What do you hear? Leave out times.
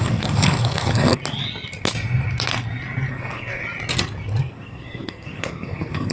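Open fire of dry palm fronds and sticks burning, crackling with many small pops and a few louder sharp snaps, over a low uneven rumble.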